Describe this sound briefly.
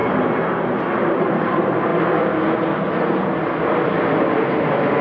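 Airbus A330-300 with Rolls-Royce Trent 700 engines passing low overhead on final approach, gear down.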